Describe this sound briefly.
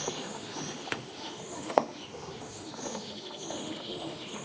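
Small birds chirping and twittering.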